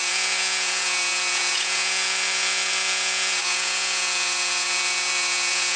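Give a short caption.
Kubota tractor's diesel engine running steadily at an even pitch while it works the backhoe.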